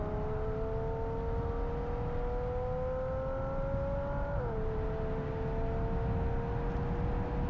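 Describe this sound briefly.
Ferrari GTC4Lusso engine with Capristo exhaust accelerating while driving, its note climbing steadily.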